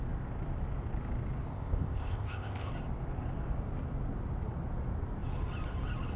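Spinning reel being cranked in two short spells, about two seconds in and again near the end, winding line against a heavy fish, a dogfish shark. A steady low background rumble lies under it.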